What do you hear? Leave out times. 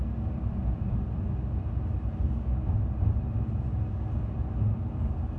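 Yuri Kogen Railway YR-2000 diesel railcar under way, heard from inside the car: a steady low rumble of the engine and the wheels on the rails.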